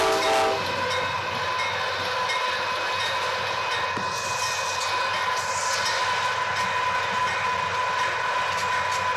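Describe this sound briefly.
Diesel locomotive's multi-chime air horn blowing a series of blasts, each a chord of several notes.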